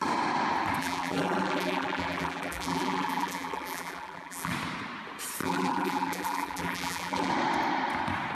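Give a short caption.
Tennis rally.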